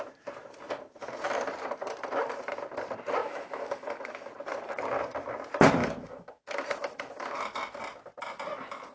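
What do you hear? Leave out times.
Cloth rubbing and wiping over the plastic hull of a vintage Imperial Shuttle toy as it is polished, a scratchy scrubbing sound.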